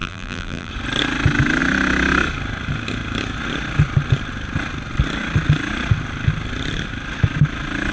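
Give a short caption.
Dirt bike engine revving up and down while riding a rough trail.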